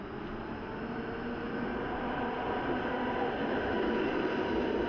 Sound effects > Vehicles
Tram00045768TramPassing
Audio of a tram passing nearby. Recording was taken during winter. Recorded at Tampere, Hervanta. The recording was done using the Rode VideoMic.
transportation, winter, tram, field-recording, vehicle, tramway, city